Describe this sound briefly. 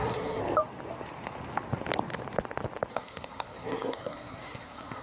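Handling noise from a phone camera being moved about: a run of irregular clicks and taps.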